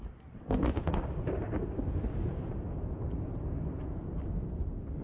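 Thunder from a close lightning strike: a sudden cracking clap a little under a second in, several quick cracks, then a long low rumble.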